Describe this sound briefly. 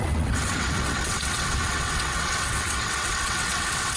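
Scattered wet slaps and clicks of bare feet and handling on a wet concrete pad.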